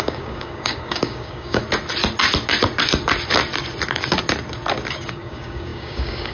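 A deck of oracle cards being shuffled by hand: a quick run of sharp papery clicks and flicks, thickest and loudest from about one and a half to four seconds in, then a few scattered ones.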